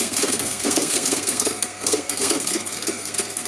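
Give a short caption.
RC 2000 terminal crimping machine working at high speed, its press clattering in rapid, even strokes as brass terminals are crimped onto wire ends, over a steady hum.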